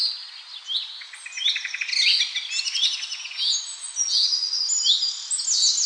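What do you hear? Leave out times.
Birdsong: many small birds chirping and trilling high-pitched.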